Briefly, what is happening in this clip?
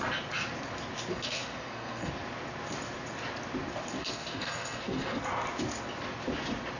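Two dogs play-fighting, with short yips and whimpers and scuffling coming at irregular moments.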